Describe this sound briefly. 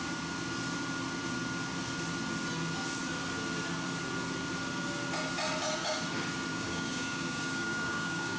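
Steady hiss and hum of a spray booth's ventilation with a compressed-air spray gun spraying coating onto hanging parts.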